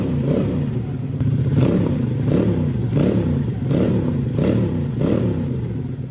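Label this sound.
motorcycle engine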